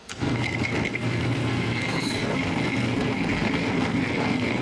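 Food processor switched on just after the start and running steadily and loud, its blade spinning a ball of bread dough around the bowl to mix and knead it.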